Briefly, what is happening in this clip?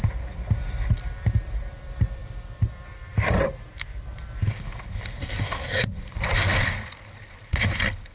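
Handling noise on a camera mounted on a model airplane's fuselage: hands grabbing and rubbing the airframe, with irregular knocks and bumps over a low wind rumble on the microphone.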